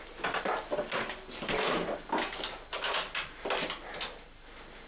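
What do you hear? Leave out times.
A quick run of sharp knocks, clicks and rattles, like something being handled or banged about.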